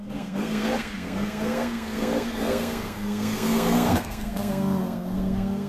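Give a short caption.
Rally car engines revving hard around a tight course, their pitch climbing and dropping again and again with throttle and gear changes, sometimes two cars heard at once.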